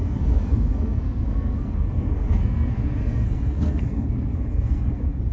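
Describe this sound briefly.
A car driving, with a steady low rumble of engine and road noise.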